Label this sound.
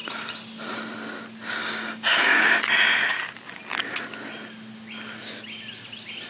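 sigh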